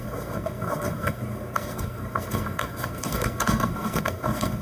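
Light, scattered clicks and taps from hands handling and fitting parts of a plastic computer-case frame, with a brief cluster of sharper clicks about three and a half seconds in.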